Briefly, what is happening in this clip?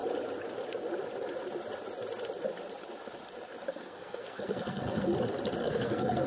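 Underwater sound of a scuba diver breathing through a regulator.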